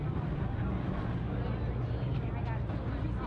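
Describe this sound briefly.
A car engine idling steadily with a deep, even hum, under crowd chatter.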